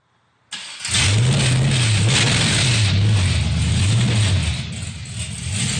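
GM LS1 5.7-litre V8 starting for the first time after a brief crank: it catches just under half a second in and runs loud, its pitch swelling and falling about three times before it drops back near the end.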